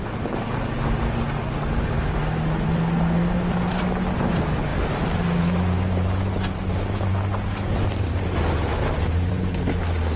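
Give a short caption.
Rushing river water with wind buffeting the microphone.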